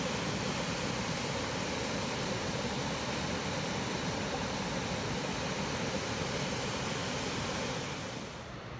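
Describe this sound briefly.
Waterfall pouring into a river pool below a dam.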